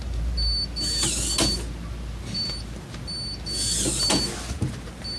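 Arduino-controlled hobby servo whirring briefly to throw the door's lock, each run ending in a clunk, twice: the lock turned to one side then back, locking and unlocking. Between them the HID card reader gives short high beeps as the card is scanned.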